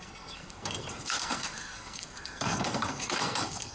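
A series of sharp knocks and bangs: a few about a second in, then a louder, quick run of them from about two and a half seconds.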